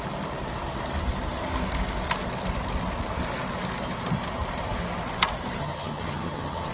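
Steady low rumble of a bicycle rolling along an asphalt path, with two brief sharp clicks about three seconds apart.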